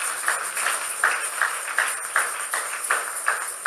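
Audience clapping together in a steady rhythm, about three claps a second.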